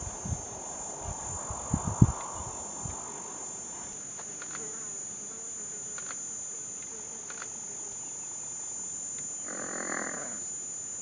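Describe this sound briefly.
Insects chirring steadily in one high, unbroken trill.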